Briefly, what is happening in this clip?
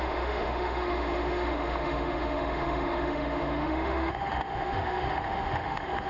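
Performance boat's engine running hard at speed, heard from onboard.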